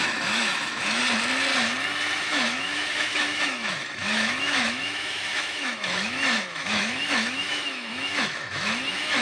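Electric blender grinding soaked urad and moong dal with green chillies and spices into a thick batter. It starts up suddenly, and the motor's pitch rises and falls over and over as the blades work through the dense mixture.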